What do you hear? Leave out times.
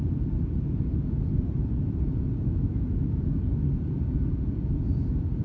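Steady low rumble of a Boeing 757-200's engines and airflow heard inside the cabin from a seat over the wing, as the airliner descends low over land and water on its approach.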